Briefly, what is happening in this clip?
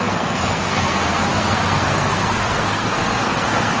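Sea surf breaking and washing up the beach: a steady rushing noise that swells and eases gently.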